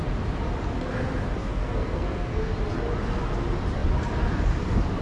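Steady low rumble of outdoor city background noise, with a faint murmur of distant voices.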